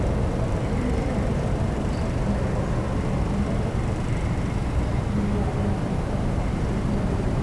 Ascolto il tuo cuore, città. I listen to your heart, city. Several chapters **SCROLL DOWN FOR ALL RECORDINGS** - Round midnight with sequencer and LOL in background
"Round midnight with sequencer and LOL in background in the time of COVID19" Soundscape
Chapter XCI of Ascolto il tuo cuore, città. I listen to your heart, city
Friday, May 29th 2020, eighty days after (but day twenty-six of Phase II and day thirteen of Phase IIB and day seven of Phase IIC) of emergency disposition due to the epidemic of COVID19.
Start at 11:57 p.m. end at 00:01 a.m. duration of recording 33’42”